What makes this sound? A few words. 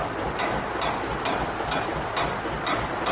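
lock paddle gear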